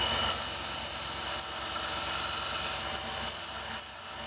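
Mitered chromoly steel tube edge being ground on a running 1x30-inch belt sander to take off the burr: a steady abrasive hiss of steel on the belt over the sander's motor hum. The grinding is heaviest for the first few seconds, then lighter and in short touches.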